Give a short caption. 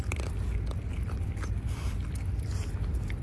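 Several raccoon dogs chewing and crunching dry food pellets picked off the ground: many small, irregular crunches and clicks over a steady low rumble.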